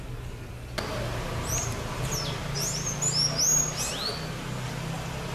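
Small birds chirping: a quick run of short, high chirps that drop in pitch, bunched about one and a half to three and a half seconds in.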